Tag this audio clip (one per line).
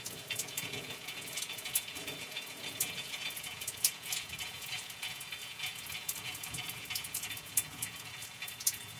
field-recording
lightning
nature
rain
rainstorm
storm
Summer
thunder
thunderstorm
weather